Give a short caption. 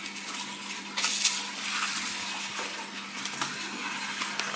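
A packet of dried parsley crinkling and rustling as it is shaken over a bowl of pasta, with a faint steady hum underneath.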